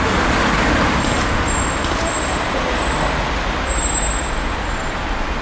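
Steady distant road traffic noise with a low rumble.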